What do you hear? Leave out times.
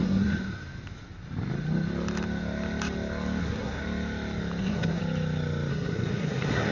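ATV engine revving hard as the quad is driven while bogged in deep mud.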